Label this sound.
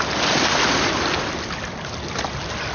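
wind and water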